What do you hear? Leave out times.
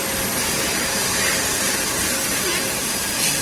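Bradley Advocate sink-integrated hand dryer blowing a steady rush of air.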